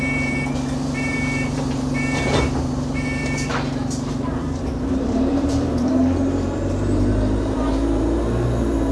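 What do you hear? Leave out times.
Alexander Dennis Enviro200 Dart single-deck bus heard from inside the saloon.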